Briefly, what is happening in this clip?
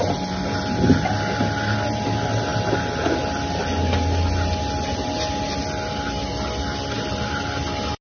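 Pressure washer jet spraying a cylinder head: a steady hiss of water striking metal.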